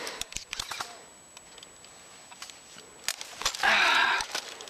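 Scattered clicks and knocks of an airsoft M4-style replica rifle and kit being handled, with a short rustle about four seconds in.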